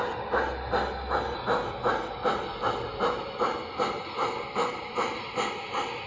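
Model Pennsylvania Railroad streamlined steam locomotive's sound system chuffing steadily at about three puffs a second as it hauls its train.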